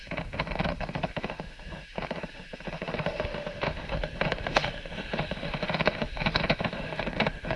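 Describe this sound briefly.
Electric drive motor of a small radio-controlled toy submarine running, heard underwater: a steady whine over a dense crackle of clicks.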